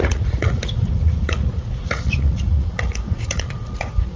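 A pickleball rally: a string of sharp pops as paddles strike the hard plastic ball and it bounces on the court, about one every half second to second, the loudest about a quarter second in. Wind rumbles low on the microphone underneath.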